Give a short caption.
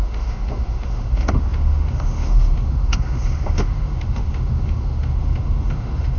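Steady low road and engine rumble heard inside a moving car's cabin.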